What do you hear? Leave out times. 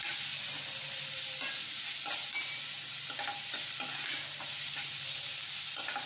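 Chopped onions sizzling in hot oil in a kadai while a metal spatula stirs them, with frequent sharp clicks and scrapes of the spatula against the pan over the steady sizzle. A faint low hum runs underneath.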